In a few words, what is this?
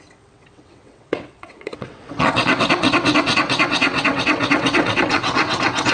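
hammer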